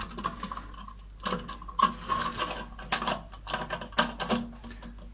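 Irregular plastic clicking and scraping as the quarter-turn inlet (float) valve of an Ideal Standard toilet cistern is twisted and pushed back into its fitting. A louder cluster of clicks comes near the end as the valve seats.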